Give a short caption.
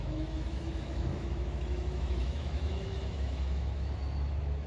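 Steady low rumble of background noise, with a few faint short tones above it.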